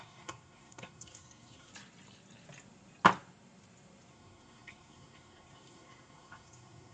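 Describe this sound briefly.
Toor dal being washed by hand in a stainless steel bowl: water sloshing, dripping and being poured off.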